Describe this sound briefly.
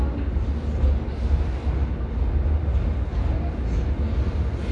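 Seoul Subway Line 1 electric train running through a tunnel, heard from inside the car: a deep, steady rumble.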